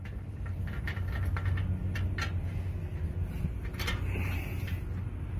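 Light metallic clicks and scrapes, scattered irregularly, as a small hex bolt and steel strap are worked by hand into the steel bracket of a storage rack. A steady low rumble runs underneath.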